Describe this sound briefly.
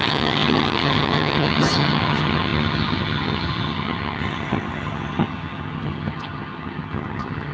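Class 170 Turbostar diesel multiple unit arriving and passing close by at low speed: a steady engine hum under wheels clicking over rail joints.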